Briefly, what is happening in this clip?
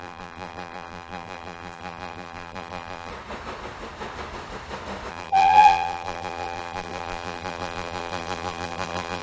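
Double-headed GWR Prairie tank steam locomotives approaching.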